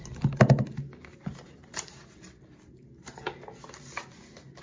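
A few knocks and bumps of a phone being handled about half a second in, then the crinkle and crackle of a candy wrapper being picked at and torn open by hand, a scatter of small clicks.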